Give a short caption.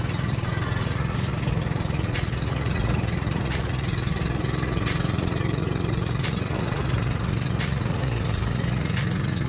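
Boat engine running steadily at an even speed, with faint scattered ticks over its hum.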